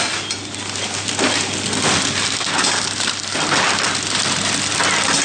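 PFM Hurricane horizontal flow-wrapping machine running, with plastic film crinkling and rustling as trays of frozen food are wrapped, over a steady low hum. A louder swish comes about once a second as each tray passes through.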